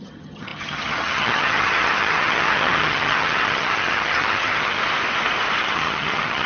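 Theatre audience applauding. The clapping swells in about half a second in, holds steady, and tapers off near the end.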